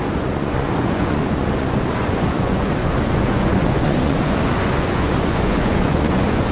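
Steady wind rush over the microphone of a Honda Winner X motorcycle moving at about 52–55 km/h, with engine and road noise mixed in.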